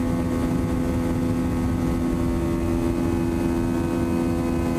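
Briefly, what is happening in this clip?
Boeing 737 CFM56 turbofan engine at takeoff thrust, heard from the cabin over the wing: a loud, steady chord of droning fan tones over the rumble of the takeoff roll.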